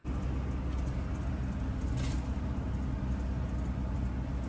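Motorhome on the road: a loud, steady low rumble of engine and road noise that starts abruptly about a quarter second in.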